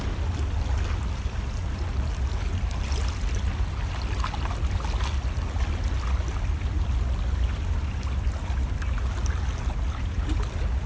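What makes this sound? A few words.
sea waves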